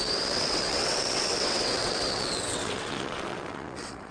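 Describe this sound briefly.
R-Planes Pioneer FPV model plane's electric motor and propeller whining, heard from on board with air rushing over the airframe.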